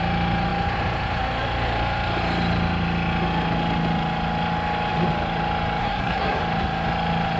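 An engine aboard a fishing boat running steadily: a constant low hum with a steady higher whine over it.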